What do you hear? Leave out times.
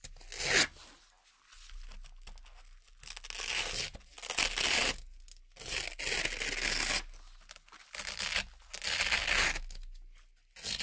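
Velcro hook-and-loop circle patches being peeled off a board one after another.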